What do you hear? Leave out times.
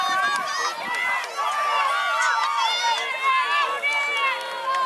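Spectators shouting and cheering on runners in a track race, many voices overlapping.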